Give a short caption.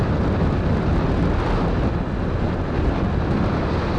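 Motorcycle on the move: engine running with heavy wind noise rumbling on the camera microphone, loud and fairly steady throughout.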